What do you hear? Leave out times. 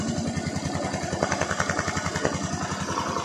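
Freshly rebuilt engine of a Honda Activa 4G scooter, a single-cylinder four-stroke, running steadily just after its first start, with an even, rapid pulsing of its exhaust.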